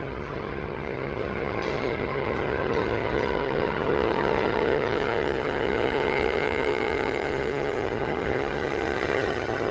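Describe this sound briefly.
R46 subway train pulling into an underground station, a steady rumble of wheels on the rails with a whine that falls slowly in pitch as the train slows.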